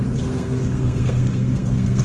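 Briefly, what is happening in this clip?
A fishing kayak's drive humming steadily and low as the boat moves slowly along, with light water noise and a few faint ticks.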